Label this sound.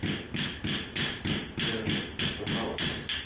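bones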